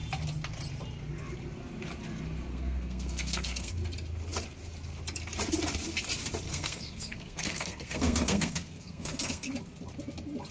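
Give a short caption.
Domestic pigeons cooing over and over in a loft, with a few brief louder rustles.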